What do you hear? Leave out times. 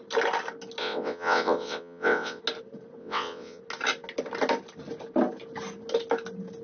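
Toiletry bottles and cosmetic containers clicking and clattering against a bathroom countertop as they are picked up and set down, in many sharp, irregular knocks.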